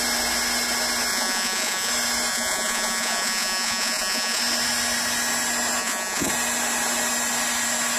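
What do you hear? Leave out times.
Bosch PHG heat gun running, blowing hot air to shrink heat-shrink tubing over a crimped cable lug.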